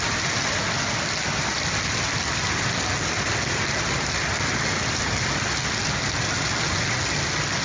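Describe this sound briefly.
Heavy rain pouring onto a wet street and pavement.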